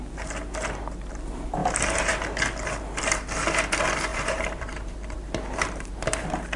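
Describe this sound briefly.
Cardboard jigsaw puzzle pieces being sifted and shuffled by hand in a tray: an irregular run of small clicks and rustles.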